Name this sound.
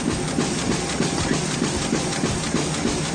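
printing machinery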